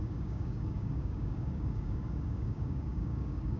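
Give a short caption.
Airbus A220-300 airliner heard inside the cabin during takeoff: its Pratt & Whitney geared turbofan engines are at takeoff power, giving a loud, steady low rumble with a steady whine.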